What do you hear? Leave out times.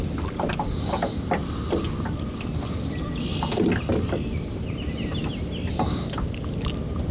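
Scattered clicks and light knocks of a spinning rod and reel being handled and cranked in a small metal boat as a bream is reeled in and landed.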